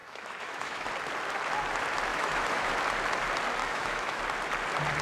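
Theatre audience applauding. The clapping swells over the first second or so and then holds steady.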